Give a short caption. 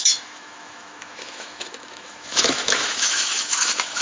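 Plastic wrapping and bubble wrap crinkling and rustling, with cardboard box flaps handled, as suspension parts are unpacked. It comes in three long stretches with quieter gaps, and a few sharp clicks or knocks fall between them.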